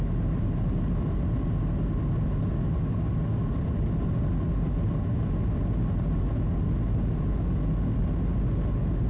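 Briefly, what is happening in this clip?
Boeing 737 cabin noise heard from a window seat over the wing in flight: a loud, steady low rumble of jet engines and rushing air, with a faint steady hum running through it.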